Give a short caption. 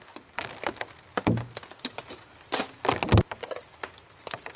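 Small camp pot and cooking gear being handled on a folding camp table: irregular clicks and knocks.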